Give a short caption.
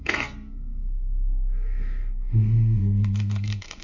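A dropper bottle of AMMO MIG acrylic paint being shaken.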